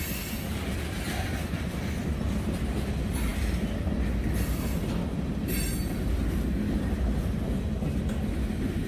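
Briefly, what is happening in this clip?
Freight train tank cars and boxcars rolling past close by: a steady, loud rumble of steel wheels on rail, with irregular clicks as the wheels cross rail joints.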